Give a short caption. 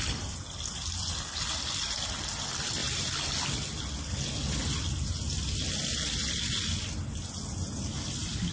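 Water showering from a watering can's rose onto plants and soil.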